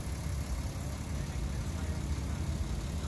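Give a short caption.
Crane truck's engine idling steadily, a low even hum, while its truck-mounted crane holds the load.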